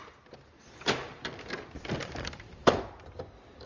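Plastic panels of a Mattel Monster High High School Playset being folded shut by hand, clicking and knocking as the parts snap and bump into place. There are three louder knocks: near the start, about a second in, and just before three seconds in.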